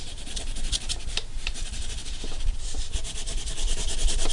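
Brown wax crayon rubbing on paper in quick, light back-and-forth strokes as an area of the drawing is shaded in.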